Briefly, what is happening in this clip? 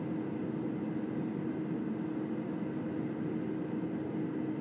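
Cabin noise of an Airbus A320 airliner in flight: a constant jet engine drone and airflow rush, with a steady low hum running through it.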